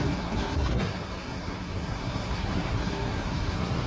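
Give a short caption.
Steady low rumble of a car driving over a cobblestone street, heard from inside the cabin.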